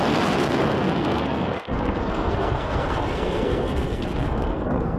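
F-16 fighter jet's engine running at high thrust as the jet rolls down the runway: a loud, steady jet roar. The sound dips briefly about two seconds in where one clip is cut to the next.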